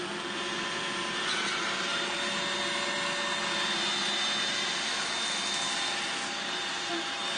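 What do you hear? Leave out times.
Robot vacuum cleaner running: a steady whir of its motor and brushes, with a few constant humming tones.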